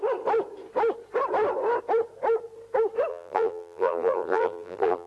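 Large dog barking repeatedly behind a gate, a fast unbroken run of short barks, about two or three a second.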